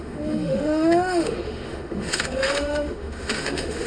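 A dog whining for food, two drawn-out whimpering calls that rise and fall in pitch, the first about a second long, the second shorter near the end.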